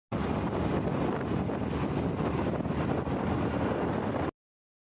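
Wind rushing over the microphone of a moving motorcycle, mixed with its road and engine noise: a loud, steady rush that cuts in suddenly just after the start and cuts off abruptly near the end.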